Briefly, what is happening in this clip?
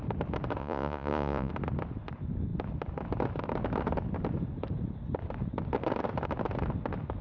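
Aerial firework shells bursting in a rapid, continuous barrage.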